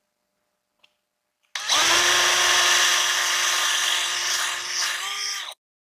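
DeWalt 20V cordless drill running steadily as its bit bores into the metal body of a toy tractor, starting about one and a half seconds in and lasting about four seconds. The whine rises slightly in pitch just before it cuts off.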